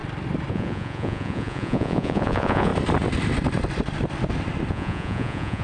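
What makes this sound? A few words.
wind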